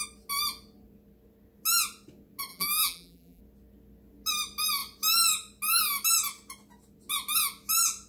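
Small dog chewing a rubber squeaky ball toy, making it squeak over and over. Short squeaks that rise and fall in pitch come in bunches: a few at the start, a few more around the middle, then a quick run of them through the second half.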